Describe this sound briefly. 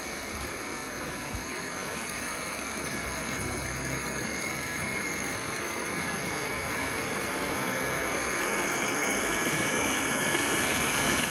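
Radio-controlled scale crawler's electric motor and gears whining steadily as it ploughs through deep snow, getting louder as it approaches.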